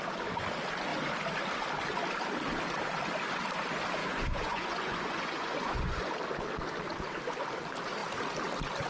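Steady rushing of a small forest stream flowing, with a few soft thumps in the middle.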